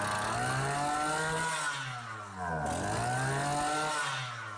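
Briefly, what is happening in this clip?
Mitsubishi T240 brush cutter's two-stroke engine with a 44 mm piston, idling.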